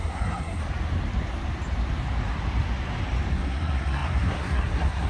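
Steady low rumble of road traffic on a nearby street.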